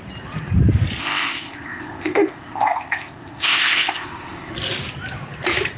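Water being poured onto potted plants, splashing and trickling onto the soil in short irregular bursts, with a low thump about half a second in.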